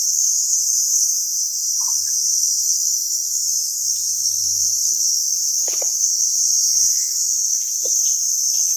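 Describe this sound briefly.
Insects chirring in a steady high-pitched chorus.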